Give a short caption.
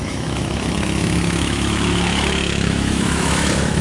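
A steady engine idling, with a motorcycle passing close by.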